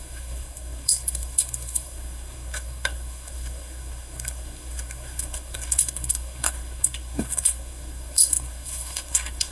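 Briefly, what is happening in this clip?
Scattered small sharp clicks and ticks of a precision screwdriver working screws out of an opened Blackmagic Pocket 6K camera body while the housing is handled, with a few louder clicks, over a steady low hum.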